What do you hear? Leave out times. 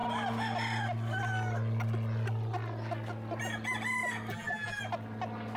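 Gamefowl roosters clucking.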